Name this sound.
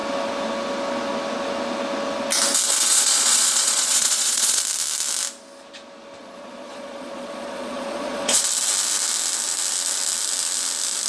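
welder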